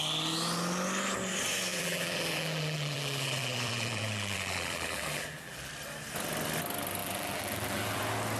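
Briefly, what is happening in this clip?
High-performance car engines driving past one after another, revving up and easing off in long rising and falling sweeps.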